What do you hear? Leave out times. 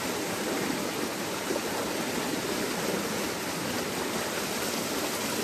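Small, fast stream pouring over a low rocky step.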